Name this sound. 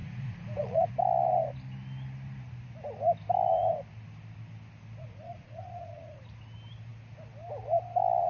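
dove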